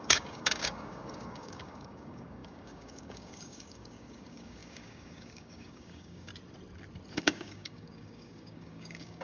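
Kick scooter: a few sharp metal clicks from the handlebar being set, then its small wheels rolling on concrete with a rattling jangle, and a short burst of clatter later as it rolls on.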